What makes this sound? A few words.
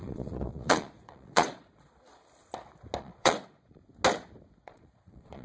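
gunshot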